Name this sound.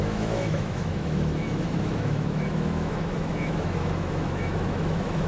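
bus engine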